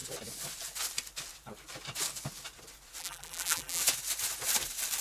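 Clear plastic wrapping crinkling and rustling in quick irregular crackles as it is pulled off packed hookah parts, with a light knock about two and a half seconds in.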